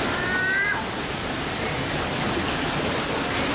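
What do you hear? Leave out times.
Steady rushing of water from a stream or small waterfall among the plantings.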